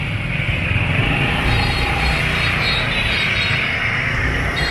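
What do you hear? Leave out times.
Motorbike and scooter traffic running past, a steady engine rumble.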